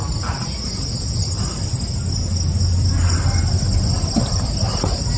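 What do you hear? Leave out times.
Crickets trilling steadily in a night-time forest chorus, a continuous high pulsing trill.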